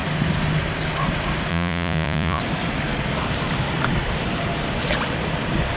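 Steady outdoor rushing noise of wind on the microphone and flowing water, with a low steady hum in the first couple of seconds and a faint click about five seconds in.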